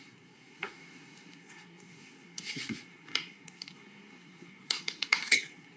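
Scattered short clicks, squeaks and rustling bursts at irregular moments over a faint steady hum: handling noise from a person shifting close to the phone with an acoustic guitar, clothing and instrument brushing near the microphone.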